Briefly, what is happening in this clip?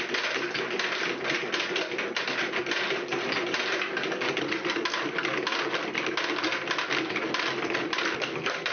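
Many balls rolling and knocking together along a plastic wave-shaped marble-run track.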